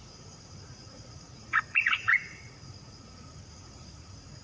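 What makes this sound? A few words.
bulbul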